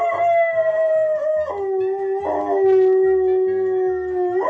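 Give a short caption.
Pit bull-type dog howling while being bathed.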